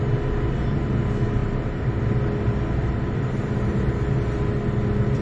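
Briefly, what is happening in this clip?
MTR M-Train door-closing warning.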